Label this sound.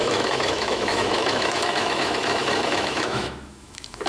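sewing machine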